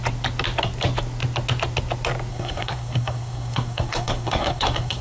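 Typing on a computer keyboard: two runs of quick key clicks with a short pause between them.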